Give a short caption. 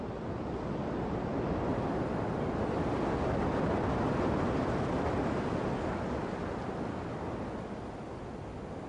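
Ocean surf.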